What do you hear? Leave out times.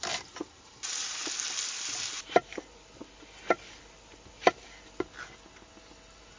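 Knife chopping vegetables on a wooden cutting board, with sharp taps at an uneven pace and rustling as the food is handled.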